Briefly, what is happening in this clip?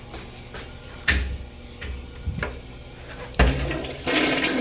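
Two-piece gravity tank toilet.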